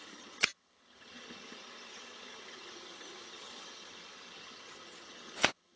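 Two sharp shots from an air rifle, about five seconds apart, as a five-shot group is fired at 50 yards.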